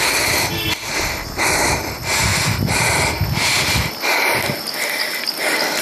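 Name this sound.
breathing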